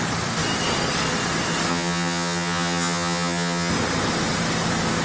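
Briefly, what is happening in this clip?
Steady hum and rumble of New York City subway trains: the stopped R160A car's equipment hums while an R68 train rolls slowly along the next track.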